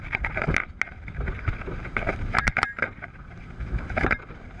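A rigid-hull inflatable boat running fast on twin Yamaha 350 hp V8 four-stroke outboards, with wind buffeting the camera microphone. Many sharp, irregular knocks come as the hull slams over the waves, the loudest a pair about two and a half seconds in and another a little after four seconds.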